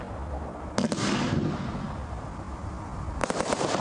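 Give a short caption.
A 25-shot firework cake firing in volleys of loud bursting reports.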